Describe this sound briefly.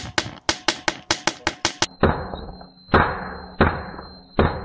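Small annular pulse detonation engine running on mixed hydrogen-oxygen (HHO) gas from electrolysis, firing in a string of loud, snappy detonations.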